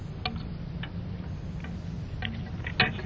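Low steady hum with a few faint, scattered clicks, then a quick cluster of louder clicks about two and a half seconds in.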